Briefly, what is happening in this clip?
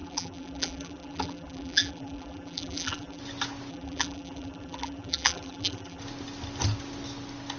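Scattered small clicks and taps of a screwdriver and fingers working on the metal body and lens panel of a Rolleiflex Automat TLR camera, slackening screws and nudging the panel round.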